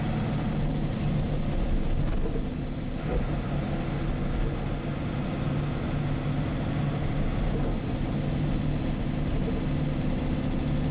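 Steady running noise inside a moving vehicle with a low engine drone. After a short dip about three seconds in, it is the cabin of a MAN SL283 bus with its diesel engine running at a steady pace.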